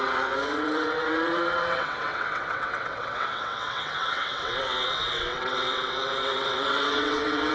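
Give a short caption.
Classic off-road motorcycle's two-stroke engine heard from on board, revving as the rider rides along.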